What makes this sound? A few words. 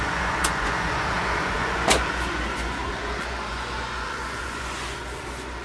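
air conditioner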